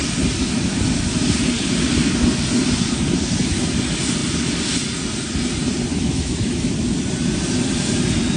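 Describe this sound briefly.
The four Allison T56 turboprop engines of a P-3K2 Orion run at taxi power: a steady, loud propeller drone with a high turbine whine that glides slowly upward at times.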